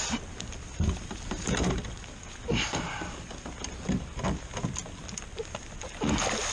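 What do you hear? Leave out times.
A small muskie splashing at the side of a kayak while it is played in and netted: irregular splashes and sharp knocks.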